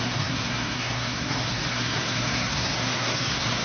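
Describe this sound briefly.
Chicken liver and gizzard adobo simmering in a pan, a steady soft hiss of sizzling sauce over a steady low hum.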